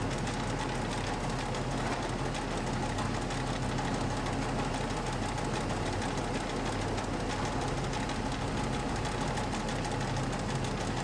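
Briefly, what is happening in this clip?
LeBlond 1610 Servo Shift heavy duty engine lathe running under power, its 20 HP motor drive and geared headstock making a loud, steady mechanical noise as the spindle is run through different speeds.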